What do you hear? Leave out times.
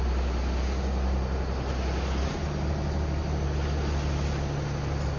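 Boat motor running steadily: a loud low drone under a rushing noise.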